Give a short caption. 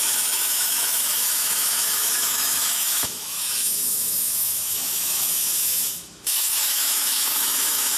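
CNC plasma cutter torch cutting steel plate.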